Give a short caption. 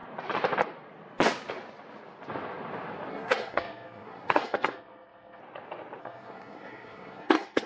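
Aerial fireworks shells bursting in an irregular barrage of sharp bangs, each with an echoing tail, over a continuous rumble.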